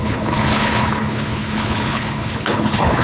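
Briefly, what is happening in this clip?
Small waves lapping on a pebble shore over a steady low hum, with several short breathy whooshes spread through and a few sharp clicks.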